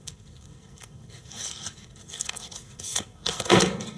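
Small cosmetics box and lipstick packaging being opened and handled: a few soft rustles and scrapes, with a louder crunchy rustle and knock about three and a half seconds in.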